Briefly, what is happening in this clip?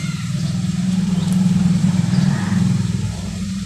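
Water boiling in a metal pan on a gas burner.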